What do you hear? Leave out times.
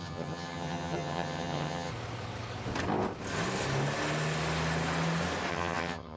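Open-top jeep driving along a street.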